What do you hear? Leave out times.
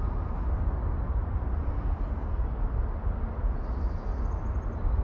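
Steady low outdoor rumble, like wind on the microphone or distant traffic.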